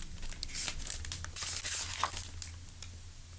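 Rustling and crinkling of a hardcover picture book being handled and held up in the hands, in a run of short crackles, over a low steady hum.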